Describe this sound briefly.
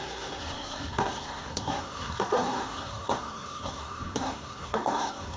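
Chopped onions frying in hot ghee in a stainless-steel karahi, a steady sizzle.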